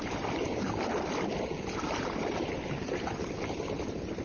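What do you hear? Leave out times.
Steady rushing wash of small waves on the shore.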